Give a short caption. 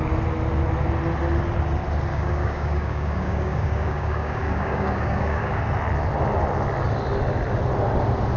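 A formation of Pilatus PC-9/A single-engine turboprop aircraft flying overhead, their propellers and engines making a steady drone over a low rumble.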